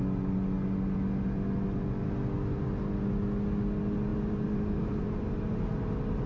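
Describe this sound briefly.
VW Golf 8 GTI's 245 hp 2.0-litre turbocharged four-cylinder engine under full-throttle acceleration, heard from inside the cabin. The engine note rises through each gear.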